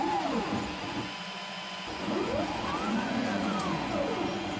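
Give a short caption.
Niryo One six-axis robotic arm's joint motors whining as the arm moves. The pitch rises and falls in repeated arcs, several overlapping, as the joints speed up and slow through each move, with short pauses between moves.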